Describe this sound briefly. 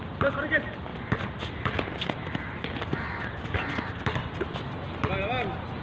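A basketball bouncing repeatedly on a hard outdoor court as players dribble and pass, in sharp irregular thuds, with players' voices calling out now and then.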